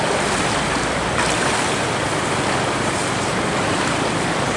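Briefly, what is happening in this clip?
A swimmer splashing through river water.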